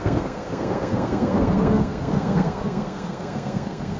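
Thunder rolling over steady rain: a long low rumble that swells about one and a half seconds in, then slowly fades.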